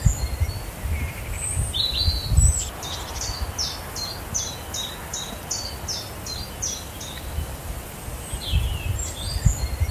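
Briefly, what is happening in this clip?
Outdoor birdsong.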